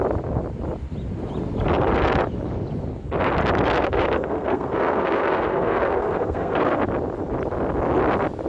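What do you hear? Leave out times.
Wind buffeting the microphone in irregular gusts.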